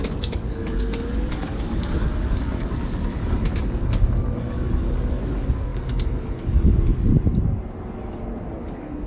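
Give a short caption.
Wind rumbling on the microphone along with the running noise of a mobility scooter rolling along a boardwalk.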